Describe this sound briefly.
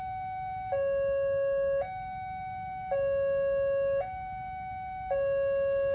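Railway level-crossing warning siren sounding a continuous two-tone cycle: a short higher note.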